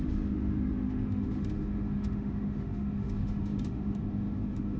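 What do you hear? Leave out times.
Airbus A330 jet engines at takeoff thrust, heard from inside the cabin.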